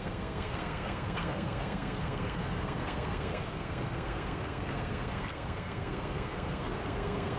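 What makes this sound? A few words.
crossing bell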